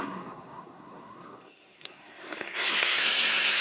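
A drag on a vape mod. A faint airy draw fades out over the first second and a single click comes about two seconds in. Near the end, a loud, steady breathy hiss of about a second is the vapor being blown out.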